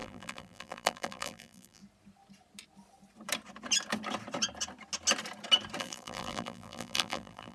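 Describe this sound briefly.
A screwdriver working the screws of an opened Ariston Microgenus combi boiler while its plastic control box is moved about.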